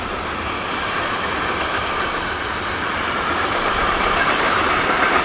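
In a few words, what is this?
freight train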